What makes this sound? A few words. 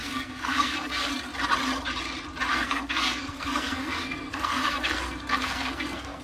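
milking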